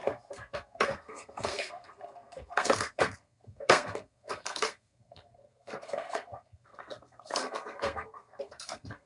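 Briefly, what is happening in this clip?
Kittens batting at a plastic Tower of Tracks ball-track toy: irregular plastic clicks and knocks mixed with scuffling on the rug.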